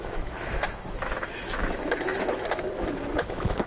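Hoselink wall-mounted retractable hose reel winding the hose back in, a steady mechanical whirr with rapid fine clicking. A couple of sharper clicks come near the end as the hose finishes winding in.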